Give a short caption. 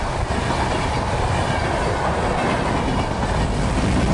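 EMD WDP4D diesel locomotive passing at speed: a steady high whine over the engine's low drone.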